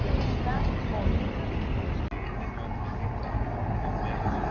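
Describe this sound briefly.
Tour coaches' diesel engines running as they pass close by, a steady low rumble that swells and fades, over street noise and crowd chatter.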